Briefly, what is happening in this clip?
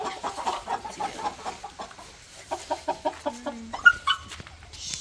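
Domestic chickens clucking in quick runs of short calls.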